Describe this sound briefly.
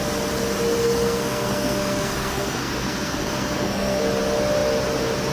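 CNC milling machine cutting aluminium 6061 with an RDMT1604 indexable-insert cutter, spindle at 18,000 rpm: a steady machining noise of cutting and flying chips, with a few held tones.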